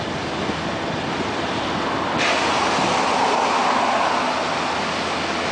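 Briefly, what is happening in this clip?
Copper Basin Railway ore hopper cars rolling past on steel wheels, a continuous grinding noise of wheels on rail with a harsh high hiss that grows louder and fades several times.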